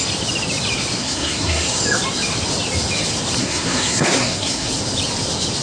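Insects buzzing and chirping, with faint short high chirps repeating. One brief, louder sound comes about three and a half seconds in.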